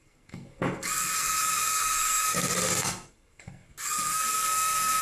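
Corded electric screwdriver with a ratchet (slip) clutch driving a screw: a steady motor whine, then rapid clicking as the clutch slips once the screw is tight. The sound stops about three seconds in when the trigger is released. A second screw is driven from about four seconds in, the motor whining steadily again.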